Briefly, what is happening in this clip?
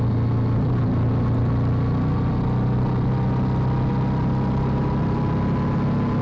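Motorcycle engine running on the move, heard from the bike itself under heavy wind rush.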